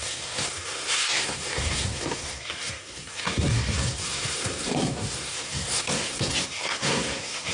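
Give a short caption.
Golden retriever puppies scrambling through shredded-paper bedding: the paper strips rustling and crackling without a break.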